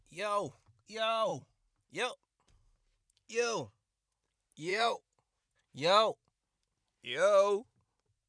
Speech > Solo speech
Surfer dude - kit - Greetings kit
Subject : Recording my friend going by OMAT in his van, for a Surfer like voice pack. Date YMD : 2025 August 06 Location : At “Vue de tout Albi” in a van, Albi 81000 Tarn Occitanie France. Shure SM57 with a A2WS windshield. Weather : Sunny and hot, a little windy. Processing : Trimmed, some gain adjustment, tried not to mess too much with it recording to recording. Done in Audacity. Some fade in/out if a one-shot. Notes : Tips : Script : "Yo!" "Heyyy, what’s up, dude?" "Sup, bro?" "WHAT’s up duude?" "Ayy, long time no vibe!" "Later, man." "Catch ya on the flip tide." "Peace, dude." "Oh my god duuude it’s been so long, I missed you bro."
2025, 20s, A2WS, Adult, August, Cardioid, Dude, English-language, France, FR-AV2, greetings, hello, hi, In-vehicle, kit, Male, mid-20s, Mono, pack, RAW, Single-mic-mono, SM57, Surfer, Tascam, VA, Voice-acting